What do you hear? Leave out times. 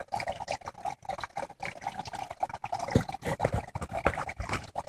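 Small mossy-rock waterfall: a thin trickle of water dripping and splashing into a shallow pool, a steady patter of many small drops.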